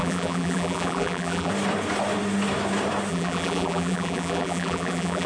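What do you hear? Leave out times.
BEKO WMB 51441 front-loading washing machine in its wash phase: water and wet laundry slosh and splash in the turning drum.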